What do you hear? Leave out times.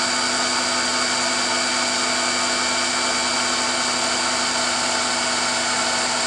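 Philips VR550 VHS recorder fast-winding a TDK E300 tape with the tape unlaced: a steady whirring whine from the transport motor and spinning reels, its pitch slowly falling.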